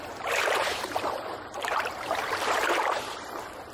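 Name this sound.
water lapping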